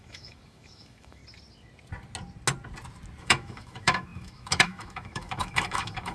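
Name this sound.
ratchet wrench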